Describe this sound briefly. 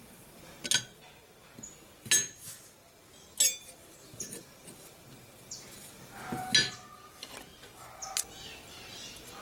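Sharp metallic clinks, four of them with a short ring, from a steel santoku blade being handled and set down on a steel bench plate.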